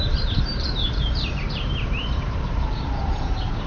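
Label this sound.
siren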